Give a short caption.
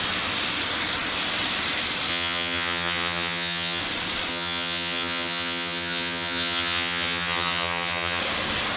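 Twin-engine turboprop aircraft running on the airport apron: a loud, steady hiss and whine.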